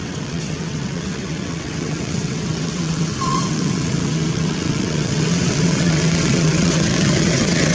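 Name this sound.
motor hum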